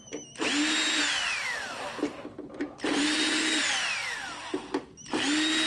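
Cordless electric screwdriver running in three bursts of about two seconds each, backing screws out of a powered mixer's metal casing. Each burst ends in a falling whine as the motor winds down, and a few sharp clicks come just before the first.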